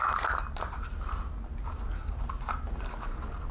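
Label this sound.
lamp housing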